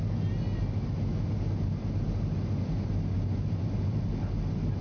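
Steady cabin drone of an Avro RJ100 airliner on approach, heard from a window seat: its four Honeywell LF507 turbofan engines running with the rush of air over the flap-extended wing, a low hum under a wide even rush.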